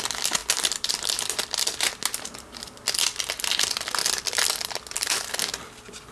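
Thin clear plastic crinkling and rustling in the hands: PET screen protector sheets and their plastic packaging being handled and pulled apart, in many irregular small crackles. The handling stops about five and a half seconds in.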